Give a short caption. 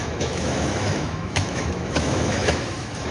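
Steady noise of carton-box factory machinery running, rising and falling a little in level, with a few sharp knocks.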